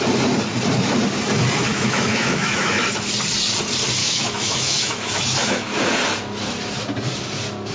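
PDQ Tandem automatic car wash heard from inside the car: water spraying on the body and cloth wash-brush strips rubbing across the glass, a dense steady wash with short slapping hits near the end.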